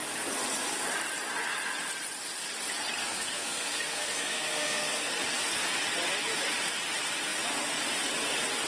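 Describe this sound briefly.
Steady, loud hiss of quench water spraying onto a red-hot steel shaft under an induction coil, with steam coming off.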